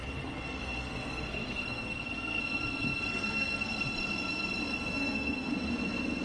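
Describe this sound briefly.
Electric multiple-unit train coming into the station with its brakes squealing in several steady high tones over the rumble of the wheels.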